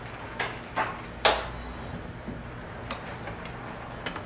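A few scattered sharp clicks and knocks, the loudest about one and a half seconds in and a small cluster near the end, over a steady low hum.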